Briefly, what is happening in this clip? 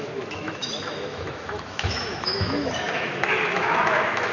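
Celluloid table tennis balls clicking sharply off bats and tables in a sports hall, many hits in quick irregular succession, with voices underneath.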